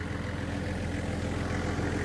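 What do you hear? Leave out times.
A 4WD's engine idling steadily.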